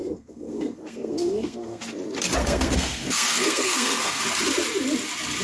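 Domestic pigeons cooing in repeated low, rising and falling calls. About two and a half seconds in there is a brief low thump, followed by a steady hiss through the rest of the calls.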